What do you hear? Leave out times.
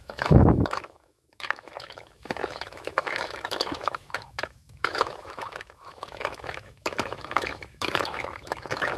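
Snail sour soup boiling hard in a wok while a ladle stirs it, scraping and clinking against the pan.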